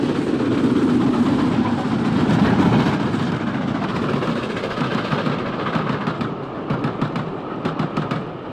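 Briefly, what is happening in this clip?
Steam-hauled train passing at speed, its wheels clattering rapidly over the rail joints.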